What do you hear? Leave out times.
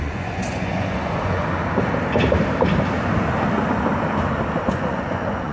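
Cars driving over a street-level railroad crossing.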